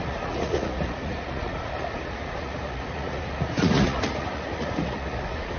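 Steady rumble of a railway carriage, with a few sharp knocks, the loudest a pair about three and a half seconds in.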